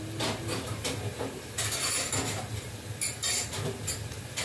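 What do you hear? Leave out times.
A metal spoon clinks and scrapes against a glass bowl of watermelon punch as a child scoops from it, with several separate clinks.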